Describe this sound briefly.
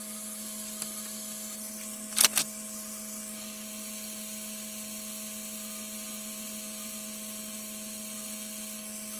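Steady hum and hiss from the workbench while header pins are soldered onto a small circuit board, with a few light clicks.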